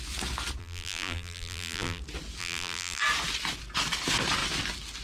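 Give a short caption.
Thin plastic protective wrap crinkling and rustling as it is peeled open and pulled off a metal TV stand piece, in several separate bursts.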